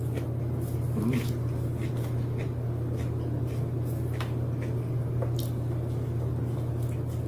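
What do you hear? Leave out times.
Close-up eating sounds: chewing and biting into broasted chicken with rice, with scattered small clicks and smacks of the mouth. A steady low hum runs underneath.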